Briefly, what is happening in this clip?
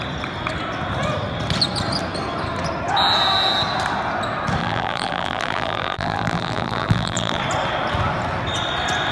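Busy indoor volleyball hall: a steady din of players' and spectators' voices, with volleyballs being hit and bouncing as sharp knocks.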